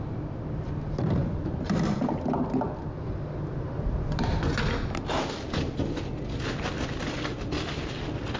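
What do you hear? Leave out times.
Food-prep clatter at a hot dog cart: irregular knocks, thunks and rattles of lids, containers and utensils as an order of chili dogs is made up, over a steady low hum.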